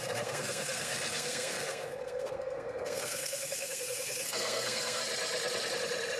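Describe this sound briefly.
Wood lathe spinning a large maple bowl while a bowl gouge cuts it, a steady hiss of wood shavings over the lathe's running with a fast, even flutter.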